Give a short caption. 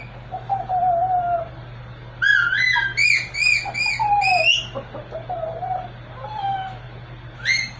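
A person whistling high, warbling phrases through cupped hands. Between the phrases a Pomeranian answers with short, lower howling tones that fall in pitch, singing along.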